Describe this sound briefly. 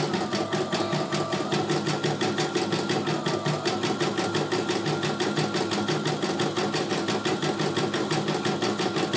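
CNY E900 computerised embroidery machine stitching a design: a fast, steady run of needle strokes, with a motor whine that steps up and down in pitch.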